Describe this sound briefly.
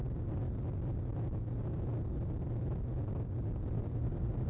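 Steady low rumble of wind buffeting an outdoor nest-camera microphone.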